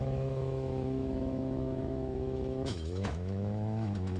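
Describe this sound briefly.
Sport motorcycle engine held at steady revs through a wheelie.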